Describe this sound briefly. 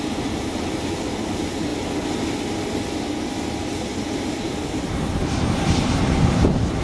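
Turboprop engines of several Embraer A-29 Super Tucanos running as the aircraft taxi. A steady high hiss comes first.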